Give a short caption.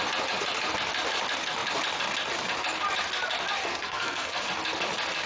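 Speed bag being punched with boxing gloves.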